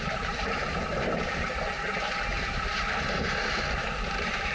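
Sailboat's auxiliary engine running steadily as the boat motors along, with wind buffeting the microphone.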